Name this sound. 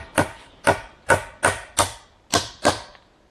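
hammering wood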